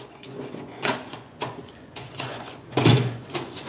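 Hands pressing and sliding sheets of Depron foam together, the foam rubbing and scuffing in a few short, irregular bursts, about a second in and again near three seconds.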